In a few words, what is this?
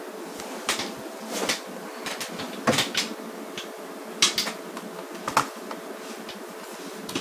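clicks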